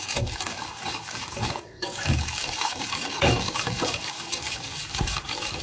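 A wire whisk stirring a milk, sugar, starch and flour mixture in a metal saucepan over the heat, its wires scraping and clicking against the pot, as a pastry cream cooks. The sound briefly drops out about two seconds in.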